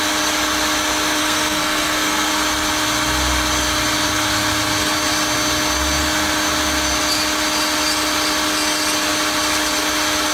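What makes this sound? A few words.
power drill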